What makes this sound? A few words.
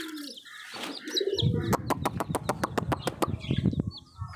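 pigeon wings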